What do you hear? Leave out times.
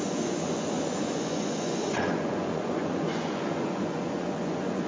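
ATC CNC wood router running with a steady machine hum.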